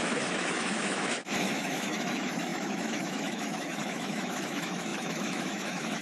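Floodwater rushing in a steady, loud wash of noise; a little under one and a half seconds in it cuts abruptly to a second stretch of fast-flowing torrent.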